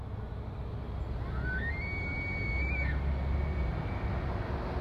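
Bull elk bugling: one high whistle that rises, holds for about a second and drops, the rutting call of a bull elk. Under it is a steady low rumble.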